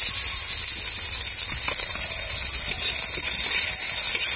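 Chopped onion sizzling in hot mustard oil in an aluminium kadai, with dried red chillies and nigella seeds, stirred with a metal spatula. A steady frying hiss that grows a little louder about three seconds in.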